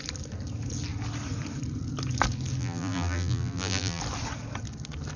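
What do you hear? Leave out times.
Hands squeezing and kneading thick wet mud.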